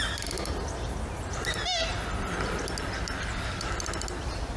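Spinning fishing reel ticking in short rapid bursts while a hooked fish pulls against the bent rod. A single short bird call about two seconds in.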